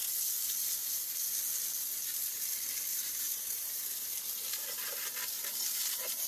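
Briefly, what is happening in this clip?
Jet of water from a garden-hose spray nozzle hitting the engine and engine bay, a steady hiss and splatter as the scrubbed engine bay is rinsed.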